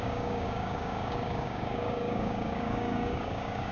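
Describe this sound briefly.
ATV engine running steadily as the quad rides along a dirt trail.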